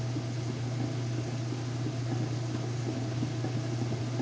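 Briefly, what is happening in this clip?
Whirlpool top-load washing machine spinning its basket: the motor and drive give a steady hum, with a constant whir over it.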